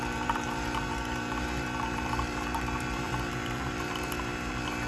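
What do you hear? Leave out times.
B Coffee Co. coffee machine brewing, its pump humming steadily as coffee streams into a stainless steel mug.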